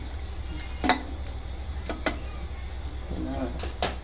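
Steel tongs clinking against a small steel bowl of charcoal as it is lifted out of a pot of biryani after smoking it: a few sharp metal clicks, the loudest about a second in, over a steady low hum.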